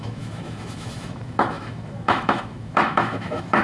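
Chalk writing on a blackboard: a faint scratching, then about six sharp chalk taps in the second half as symbols are written.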